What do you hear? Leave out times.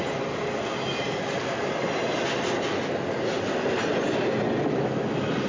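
Freight cars of a fast intermodal train passing close by: a loud, steady rumble of steel wheels on rail with clickety-clack over the rail joints and a faint high wheel squeal at times.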